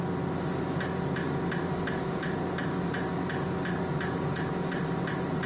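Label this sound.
laser welder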